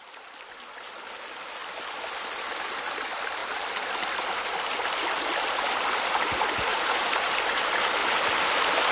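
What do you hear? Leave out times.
Steady rushing and splashing of water from pool fountains and spillways.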